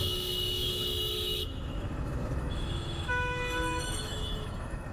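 Vehicle horns honking in stop-and-go traffic. One steady blast lasts about a second and a half at the start, and a second, shorter horn sounds about three seconds in. A low traffic and engine rumble runs underneath.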